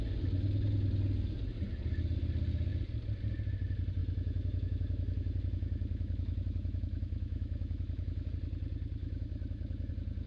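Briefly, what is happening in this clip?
ATV engine running under way, its note rising and falling as the throttle is worked.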